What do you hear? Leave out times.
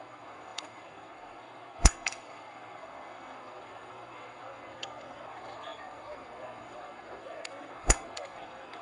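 A fairway wood striking golf balls off range turf.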